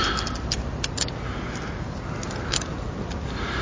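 Small metal parts clicking and clinking in the fingers as a screw and washer are fitted through a strap-lock button by hand. There are several light, sharp clicks, most of them in the first second and a few more near three seconds in.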